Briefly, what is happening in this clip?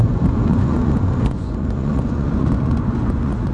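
Engine and tyre noise of a moving car heard from inside the cabin.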